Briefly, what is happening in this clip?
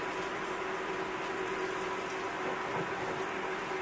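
Onion and garlic sizzling steadily in hot oil in a nonstick frying pan.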